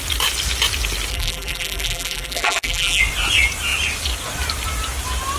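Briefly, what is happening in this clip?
Egg and pork sizzling in oil in a steel wok while a metal spatula stirs and scrapes against the pan.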